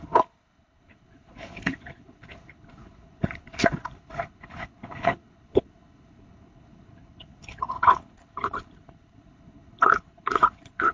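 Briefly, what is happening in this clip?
A metal spoon scraping and stirring rice in an aluminium camping pot on a portable gas stove.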